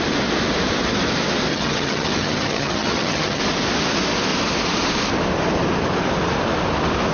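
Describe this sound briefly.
Steady rush of falling and running water from a forest waterfall and creek.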